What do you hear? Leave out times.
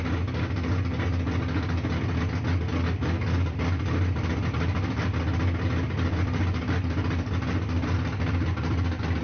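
347 cubic-inch stroker small-block Ford V8 with a solid roller cam, Victor Jr intake, 780 cfm carburettor and 1¾-inch Crites headers, idling steadily in a 1970 Ford Maverick drag car.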